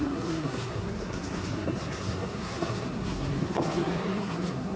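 Marker pen writing on a flip-chart paper pad: faint short strokes, with one small tap about three and a half seconds in.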